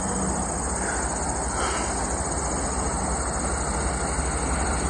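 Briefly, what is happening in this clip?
Insects chirring steadily in trackside grass, a continuous high-pitched drone.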